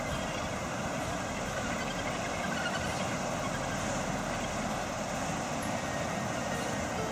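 Steady, even roar of wind and surf, with the calls of the Australasian gannet colony faint within it.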